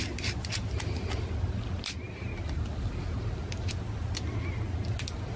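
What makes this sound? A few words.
nut driver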